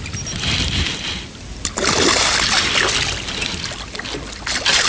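Hooked black bass splashing and thrashing at the water's surface beside the boat, in three spells of splashing.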